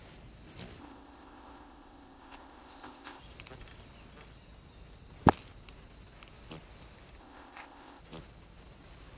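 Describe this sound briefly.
Woodland ambience at a bird feeder, heard through a trail camera's microphone: frequent faint high-pitched bird chirps over a steady high hiss, broken by a few sharp clicks.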